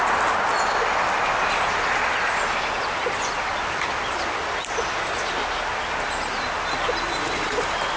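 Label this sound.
birds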